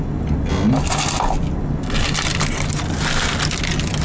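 Crinkling and crackling of an instant-noodle sachet's packaging as it is handled in the hands, irregular and papery-plastic.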